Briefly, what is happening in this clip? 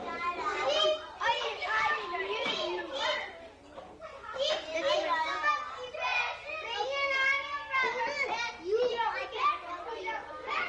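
A group of kindergarten children chattering and talking over one another, their high young voices overlapping without pause.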